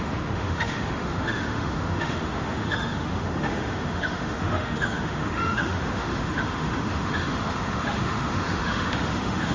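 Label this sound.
waterfowl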